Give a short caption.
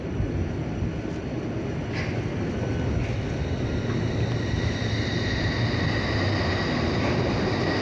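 New Glasgow Subway train departing into the tunnel.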